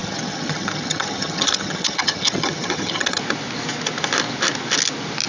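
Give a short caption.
Irregular small sharp clicks and light taps of hands handling small parts and tools close to the microphone, scattered through the whole stretch.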